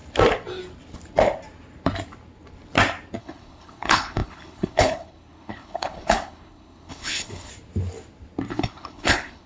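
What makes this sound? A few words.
slime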